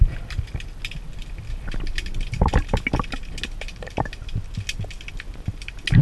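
Underwater, a scuba diver's exhaled breath bubbling out of the regulator, a burst right at the start and another near the end, with faint scattered clicks and ticks in between.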